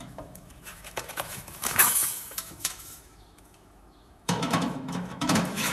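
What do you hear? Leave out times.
Chrome wire rack of a Pensonic AE-19N electric oven being handled, clinking and rattling in irregular bursts, with crinkling of its plastic wrapping.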